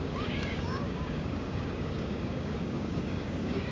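Steady low wind rumble on the microphone at an outdoor soccer field, with distant high-pitched shouts from players and spectators about half a second in and again near the end.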